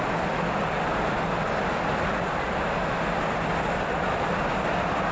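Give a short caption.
Steady hubbub of a large crowd, many voices blended into one even noise with no single voice standing out.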